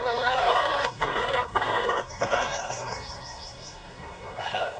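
A rooster crowing: one call broken into several parts over the first two and a half seconds. About three seconds in comes a quick run of five or six high rising chirps, and a short call follows near the end.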